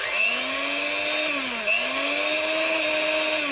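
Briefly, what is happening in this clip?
Sinbo 100 W hand mixer's brushed motor starting up and running at speed with a whine.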